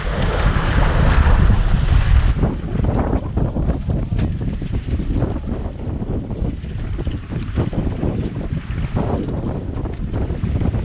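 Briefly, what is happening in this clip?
Wind gusting over the microphone, with a heavy low rumble, and open sea water washing below.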